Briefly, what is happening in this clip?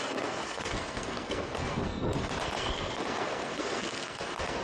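Homemade firecracker mat going off.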